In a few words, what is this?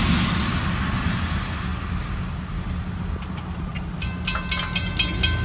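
freight train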